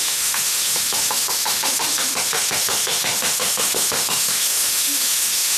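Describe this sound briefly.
Diced bacon and spring onions sizzling steadily in a cast-iron pan.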